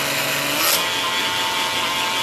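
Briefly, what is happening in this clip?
Vacuum cleaner motor running as it is pushed over carpet: a steady whining hum over a hiss of air.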